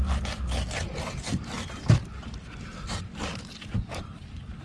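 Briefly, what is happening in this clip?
A fillet knife cutting and scraping against a cutting board as a blue catfish is filleted and skinned, with irregular clicks, taps and scrapes.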